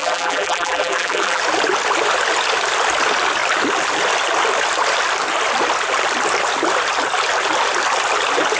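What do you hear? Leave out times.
Small stream flowing under an edge of shelf ice: a steady, faint rush of running water with scattered small ticks.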